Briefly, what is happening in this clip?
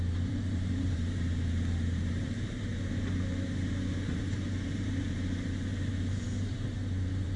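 Caterpillar 320D L hydraulic excavator's diesel engine running under working load, its low note shifting as the arm and bucket dig.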